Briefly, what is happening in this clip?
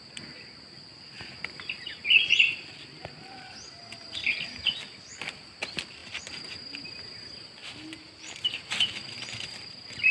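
Rural outdoor ambience.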